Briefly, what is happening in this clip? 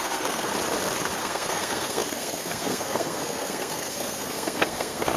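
Wind buffeting the microphone in a steady loud rush.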